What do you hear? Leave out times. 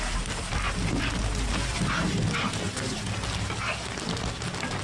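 Egg parottas sizzling on a large flat griddle, with a wide metal spatula scraping and clinking against the griddle at irregular moments as they are lifted and flipped.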